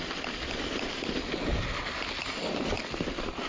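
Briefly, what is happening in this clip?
Mountain bike rolling downhill over a leaf-covered forest trail: a steady rush of tyres on the ground with many short, irregular knocks and rattles as the bike goes over bumps.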